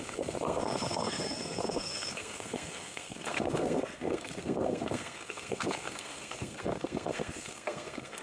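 Mountain bike riding over a rough forest singletrack: tyres running over stones and roots and the bike rattling, with irregular knocks and clatters over the bumps. A short high squeal sounds about a second in.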